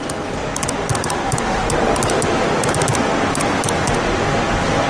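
Fingers typing on a laptop keyboard: quick, irregular key clicks over a steady background noise.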